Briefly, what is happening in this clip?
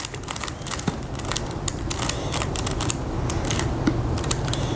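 Plastic Rubik's cube being twisted quickly in the hands: a run of irregular sharp clicks and clacks from the turning layers.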